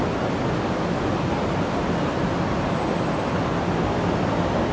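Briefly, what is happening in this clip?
Steady, even rushing outdoor background noise with no distinct events: the general roar of a high-rise city district.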